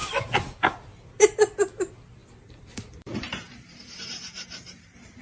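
A dog's noisy yawn, followed by a quick run of about six short laughs.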